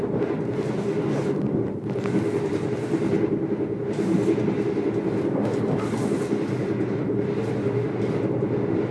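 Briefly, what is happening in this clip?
Passenger train running at speed, heard from inside a carriage: a steady rumble of wheels on rails, broken by occasional sharp clicks and knocks.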